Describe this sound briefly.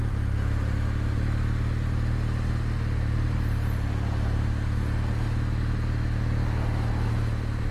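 Kawasaki W800's air-cooled parallel-twin engine running on the road, picked up from the handlebars.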